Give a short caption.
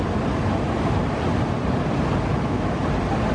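Passenger river launch running at speed close by: a steady loud drone of its engines mixed with the rushing splash of the bow wave cutting through the water.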